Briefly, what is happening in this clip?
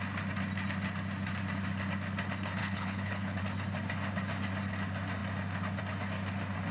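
Komatsu bulldozer's diesel engine running steadily, a deep even drone that holds the same pitch throughout.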